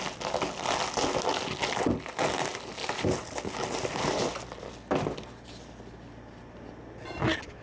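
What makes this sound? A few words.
plastic packaging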